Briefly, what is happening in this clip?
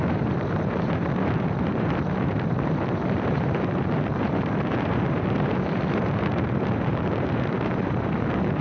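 Steady wind rush on the microphone of a moving motorcycle, with the motorcycle's engine running underneath.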